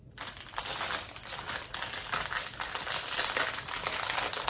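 Clear plastic bags of diamond-painting drills crinkling as they are handled, a dense crackle that starts about half a second in.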